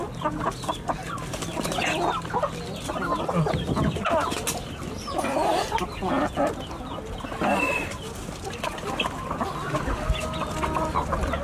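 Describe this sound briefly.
Domestic chickens clucking on and off.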